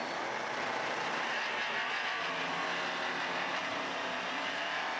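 Dodge Challenger and Dodge Magnum doing side-by-side burnouts, engines revving hard while the rear tyres spin in smoke.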